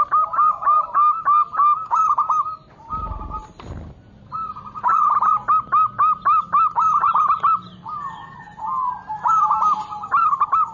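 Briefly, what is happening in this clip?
Zebra dove (perkutut) singing: phrases of rapid staccato cooing notes, repeated with short pauses between them.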